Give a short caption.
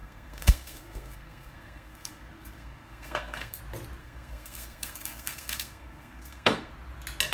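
Plastic cling film being pulled from its roll and stretched over a ceramic plate, crinkling and crackling in several short spells.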